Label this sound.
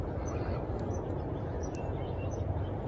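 bird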